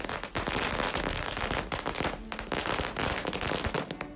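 A string of firecrackers going off in a rapid, dense crackle of bangs for about four seconds, with a couple of brief lulls, then stopping abruptly.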